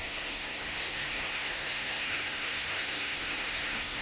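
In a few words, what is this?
running water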